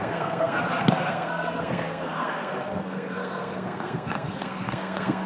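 Indistinct shouts and calls of football players on an artificial-turf pitch, with a sharp thump about a second in, like a ball being kicked. A faint steady low hum runs through the second half.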